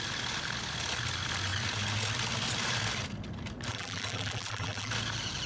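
Small electric motor and plastic gearbox of a JJRC Q69 1:18 six-wheel RC crawler truck running under load as it crawls over roots, with a low steady hum and a hiss that eases briefly about halfway through.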